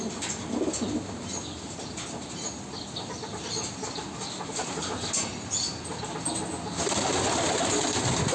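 Domestic pigeons in a wire-mesh loft: two short low coos near the start, then, a little past the middle, a loud burst of wing flapping lasting about a second and a half.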